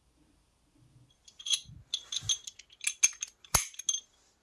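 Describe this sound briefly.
Knurled metal feed-lever handles of a drill press clinking and clicking against each other and against the feed hub as they are handled and fitted. It is a run of light metallic clinks.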